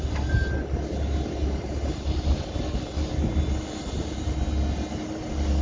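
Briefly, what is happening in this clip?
2014 Bobcat E26 mini excavator's diesel engine running steadily while the arm and bucket work.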